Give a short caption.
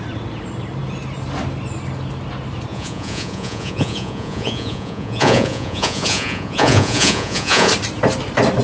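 Shovel scraping and scooping dirt in a wheelbarrow tray.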